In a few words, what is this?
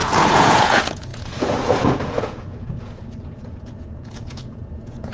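pack wrappers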